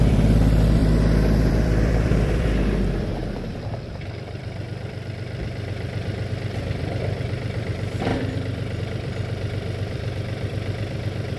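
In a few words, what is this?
tractor engine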